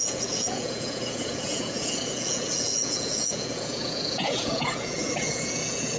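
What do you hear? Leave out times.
Electric nail drill grinding a fingernail into shape.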